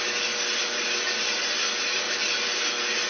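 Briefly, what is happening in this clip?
Iroster600 coffee roaster running steadily mid-roast: an even rushing, scraping noise with a constant hum tone from its motor, as the beans are turned over inside.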